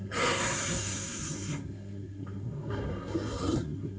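A long sniff through the nose of a glass of beer, lasting about a second and a half and fading out, followed near the end by a short, faint sip.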